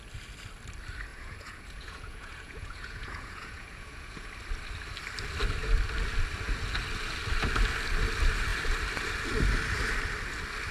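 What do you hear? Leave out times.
Kayak paddle strokes dipping into calm river water.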